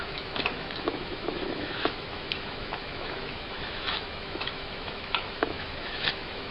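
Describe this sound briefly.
A cat biting and chewing a slice of watermelon.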